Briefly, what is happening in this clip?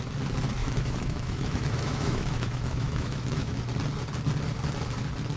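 Ground fountain firework spraying sparks: a steady hiss thick with small crackles that starts as it catches, over a steady low hum.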